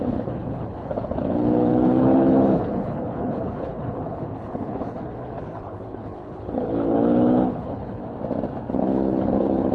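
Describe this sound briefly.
Dirt bike engine heard from on the bike, revving up in repeated bursts of throttle, each rising in pitch, with lower rougher running between the bursts as the rider rolls off.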